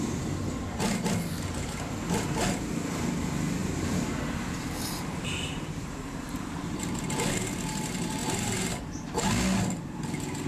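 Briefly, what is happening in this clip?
Industrial single-needle sewing machine stitching cloth, its motor humming steadily with a few short, louder stretches of sewing.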